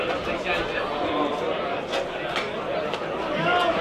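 Indistinct background voices at a football ground, low chatter under an open commentary mic, with two sharp clicks a little past halfway.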